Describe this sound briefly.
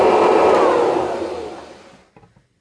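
Kirby Heritage II upright vacuum cleaner running with the Rug Renovator shampoo attachment: a steady motor whine.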